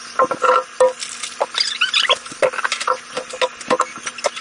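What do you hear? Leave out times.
Rice wine being poured into a pan of simmering broth, a steady rushing sound. After an abrupt change comes a covered frying pan of prawn broth at a rolling boil, with irregular popping and ticking as bubbles burst and jostle the glass lid.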